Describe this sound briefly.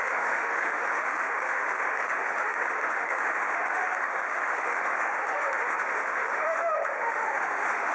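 Audience applauding steadily.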